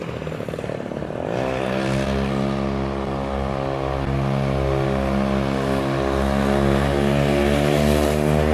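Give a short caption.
Homelite 240 40 cc two-stroke chainsaw engine driving a converted stand-up scooter through a chain and jackshaft, running at high revs as a steady drone.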